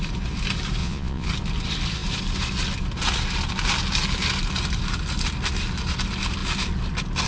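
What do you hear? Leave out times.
Burrito wrapper crinkling and rustling in handling as it is unwrapped, in irregular spells, over the steady low hum of the truck's engine running.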